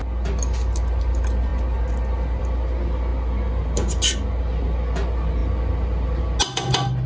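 A metal fork stirring food in an aluminium pot, with a few sharp clinks and scrapes against the pot's side, the loudest cluster about two-thirds of the way in. A steady low hum runs underneath.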